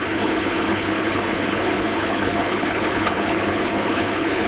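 A steady machine hum and whir with a constant low tone, with a faint click about three seconds in.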